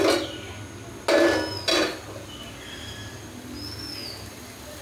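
Three sharp metallic clanks of kitchen metalware, each ringing briefly: one at the start, then two close together a little over a second in. After them a bird gives a few faint, short, high chirps.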